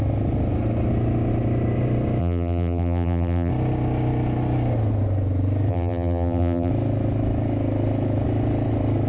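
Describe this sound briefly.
Quad ATV engine heard close up while riding.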